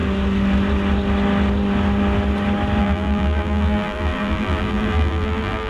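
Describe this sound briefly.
Mazda MX-5 race car's four-cylinder engine running hard under racing load, heard from inside the open cockpit. Its note dips and climbs again several times as the driver lifts and changes gear.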